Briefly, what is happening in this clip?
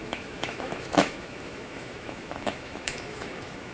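Five-week-old kitten eating soft solid food from a plate: faint, irregular smacking and chewing clicks.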